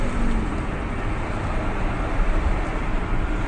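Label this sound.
traffic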